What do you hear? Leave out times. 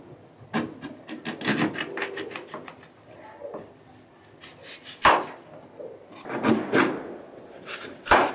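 Large kitchen knife cutting through firm raw quince with a crunching, rasping sound.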